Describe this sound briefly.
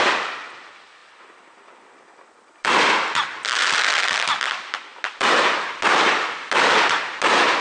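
Aerial fireworks shells bursting.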